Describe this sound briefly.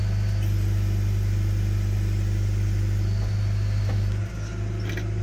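John Deere 310SG backhoe's four-cylinder diesel engine running steadily, heard from inside the cab as the backhoe is worked, with its level sagging briefly a couple of times.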